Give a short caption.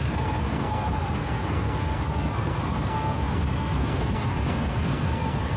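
Steady low rumble of a car's engine and tyres heard from inside the cabin of a moving police car.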